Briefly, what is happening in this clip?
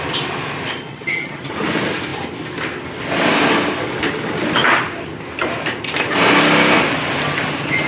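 Industrial sewing machine stitching fabric in short runs.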